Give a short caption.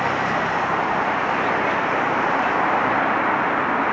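Steady din of road traffic, with no single vehicle standing out.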